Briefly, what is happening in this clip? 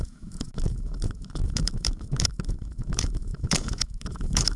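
Mountain bike rolling fast over a leaf-strewn forest singletrack: a constant low rumble with frequent, irregular sharp rattles and clacks as the bike jolts over roots and bumps.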